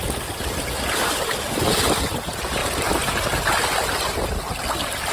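Wind buffeting the microphone over shallow surf washing in and out, with water sloshing around hands holding a kob in the wash to revive it before release.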